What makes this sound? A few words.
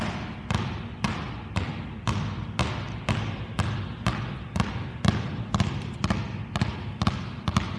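basketball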